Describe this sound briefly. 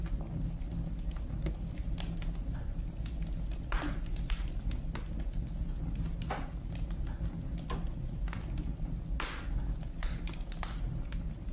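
Wood fire burning in a brick fireplace, crackling with frequent irregular sharp pops from the burning logs and twigs over a steady low rumble of the flames.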